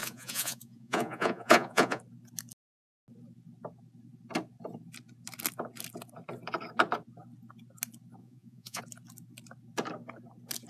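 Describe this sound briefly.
Irregular clicks and taps of small plastic Littlest Pet Shop figures being handled and moved by hand on a toy set, over a faint steady low hum.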